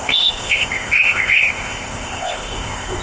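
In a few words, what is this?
bird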